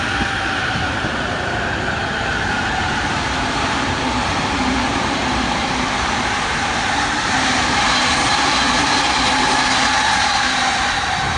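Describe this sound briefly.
JR electric trains running past station platforms in three back-to-back clips.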